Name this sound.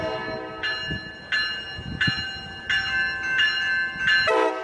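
crossing bell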